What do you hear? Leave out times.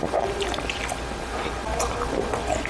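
Close-up chewing and biting of a person eating rice and fried fish by hand: irregular wet mouth smacks and small crunches.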